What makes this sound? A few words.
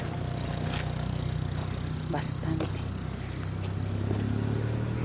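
vehicle engine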